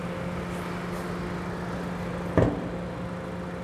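Honda BR-V Prestige's 1.5-litre four-cylinder engine idling steadily with the air conditioning running. A single thump sounds about two and a half seconds in.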